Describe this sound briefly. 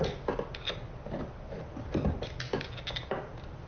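A screwdriver turning a dishwasher's front leveling leg, with handling noise: irregular clicks, knocks and short scrapes of the driver against the leg, the underside of the machine and the floor.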